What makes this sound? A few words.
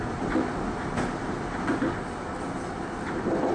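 train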